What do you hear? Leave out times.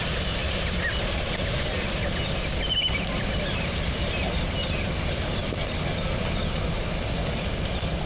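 Birds calling.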